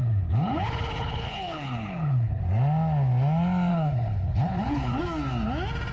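Engines revving over and over, the pitch climbing and falling with each swing of the throttle, with more than one engine sounding at times.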